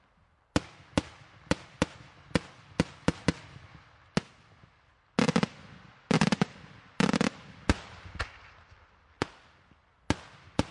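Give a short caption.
Daytime aerial fireworks.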